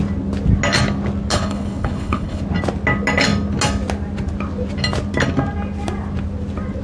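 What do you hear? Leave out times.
Irregular sharp metal clinks and taps of a steel L-shaped lug wrench being fitted onto wheel nuts and turned, tightening a car wheel back on.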